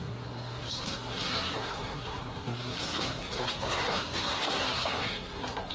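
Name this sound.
water splashing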